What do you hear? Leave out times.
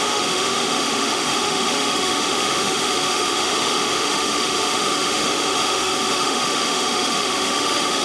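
1976 Mercury 1150 inline-six two-stroke outboard running steadily in a test tank. No water is coming from the tell-tale, which the owner puts down to a failed water jacket leaking water into the cylinders.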